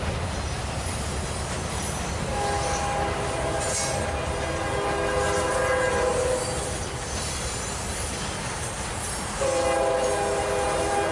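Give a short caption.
CSX freight train of boxcars and a tank car passing close by, a steady rumble with the clickety-clack of wheels over rail joints.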